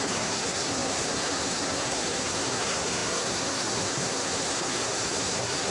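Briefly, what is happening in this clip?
A rough river rushing steadily, an even noise of flowing water with no change in level.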